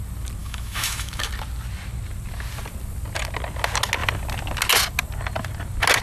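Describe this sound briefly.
Hard plastic clicks and clacks from a Nerf Rival Curve Shot blaster being handled and worked.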